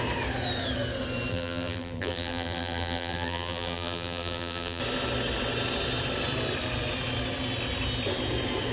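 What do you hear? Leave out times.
Bridgeport Series I CNC milling machine running with a high motor whine. The whine winds down and breaks off briefly, winds back up and holds steady.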